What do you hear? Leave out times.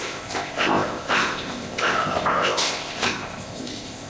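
Indistinct voices echoing in a large hall, with a few knocks and clatter.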